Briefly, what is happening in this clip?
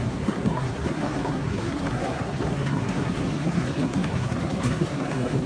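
Hot tub jets churning the water.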